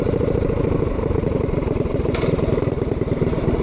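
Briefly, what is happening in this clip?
Mini bike's single-cylinder Predator engine with a stage 4 trumpet exhaust, running under way and rising and falling in pitch as the throttle opens and closes.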